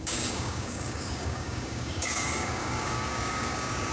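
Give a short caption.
Soft-serve ice cream machine running under test: a steady low machine hum.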